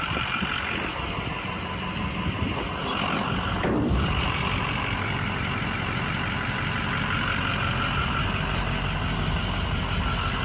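Ford 6.0-litre Power Stroke V8 turbo-diesel idling steadily, with a single sharp knock about three and a half seconds in.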